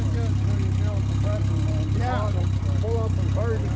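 1960 Renault 4CV's rear-mounted four-cylinder engine idling steadily, freshly started with the hand crank.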